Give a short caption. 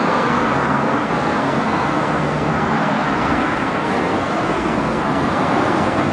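Steady road traffic noise of a busy city street: cars driving past in a continuous, even wash of sound.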